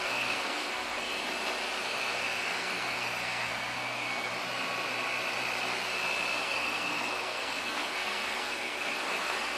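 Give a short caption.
Dual-action polisher running steadily with a polishing pad worked against car paint during the final polishing step: a continuous whir with a high whine that wavers slightly as the pad is moved and pressed.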